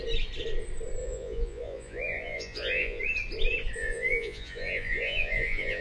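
Birdsong: short high chirping calls over a low note repeated about twice a second.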